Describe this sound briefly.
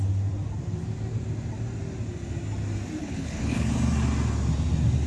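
Street traffic with a city bus driving close past, its engine running with a low hum.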